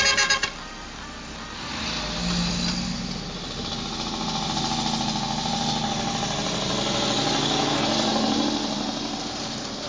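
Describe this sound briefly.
Heavy trucks' diesel engines running as they pass on a mountain road.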